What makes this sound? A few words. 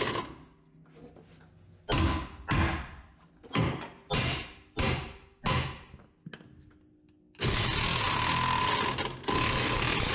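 impact wrench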